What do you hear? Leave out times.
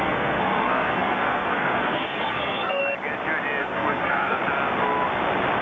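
HF radio receiver hiss and static through the transceiver's speaker, thin and narrow-band.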